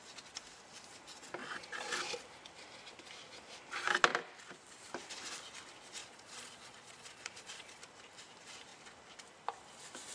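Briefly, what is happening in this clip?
Wrench and gloved hands working the plug on a Porsche Macan transfer case: scattered metal clicks and scrapes.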